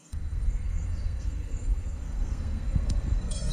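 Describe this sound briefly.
Knocks, clicks and handling noise as a person opens a parked car's door and gets out, over a steady low rumble on the camera's microphone.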